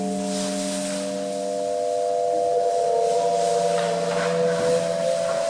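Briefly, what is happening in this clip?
Several steady pure tones held and layered, coming in one after another and ringing together.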